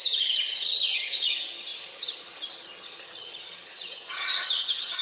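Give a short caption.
Small birds chirping and singing in rapid, overlapping phrases.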